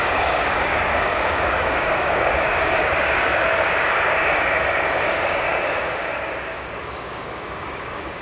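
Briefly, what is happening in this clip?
Boeing 737-800's CFM56-7B turbofan engines running at low taxi power: a steady jet whine over a rumble.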